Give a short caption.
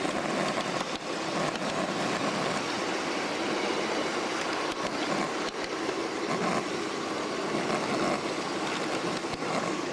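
Ridable-scale live steam Shay locomotive running along the track with a steady, loud running noise, passing through a corrugated metal culvert tunnel in the first part.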